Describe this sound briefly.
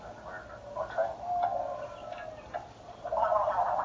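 Video audio played through a tablet's small speaker.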